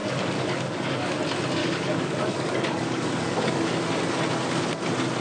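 Fishing trawler's engine running steadily, with water rushing and splashing along the hull.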